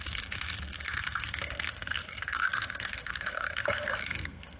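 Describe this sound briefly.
Passion fruit pulp and seeds poured from a saucepan into a fine-mesh metal sieve over a glass bowl.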